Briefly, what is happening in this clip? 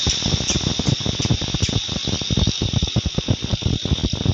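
Crickets chirping steadily at night, a high, even insect trill. Underneath runs a dense, irregular low fluttering of thumps and rustles.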